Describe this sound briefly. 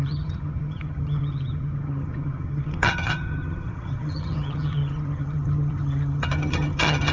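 Cat licking and eating from a metal dish: scattered clinks, each with a short ring of the dish.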